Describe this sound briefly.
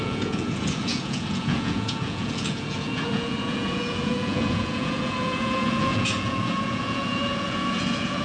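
1954 Hansa-built T4b tram running on its line, heard from on board: a steady rumble with a whine from the drive that sinks a little in pitch.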